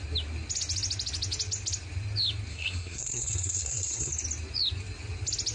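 Caged male black sunbird singing. Quick high rattling trills, short falling chirps and, in the middle, a longer high buzzy trill.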